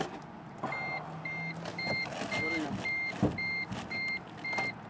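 Warning chime in a 1988 Toyota Camry beeping rapidly, about two and a half beeps a second, as the key is tried on a battery too flat to crank the engine. Two sharp clicks come about three and a half and four seconds in.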